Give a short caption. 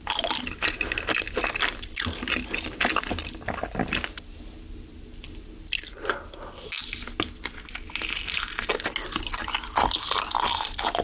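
Close-miked chewing and biting of yakgwa, a syrup-soaked Korean honey-fried cookie, topped with vanilla ice cream. Dense, sticky, crunchy mouth sounds run throughout.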